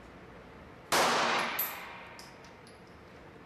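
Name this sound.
pistol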